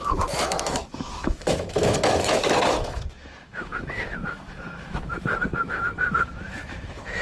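Knocks and scraping as a white vinyl deck railing section is handled and carried, with a loud scraping rustle about one and a half seconds in.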